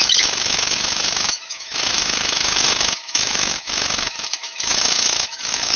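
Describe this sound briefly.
Raw beetroot grated by hand on the coarse blade of a handheld grater, in repeated scraping strokes broken by short pauses.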